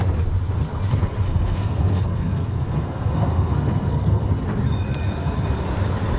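Siemens Combino tram running past close by, a steady low rumble of motors and steel wheels on rails. About four and a half seconds in, a short ringing tone sounds.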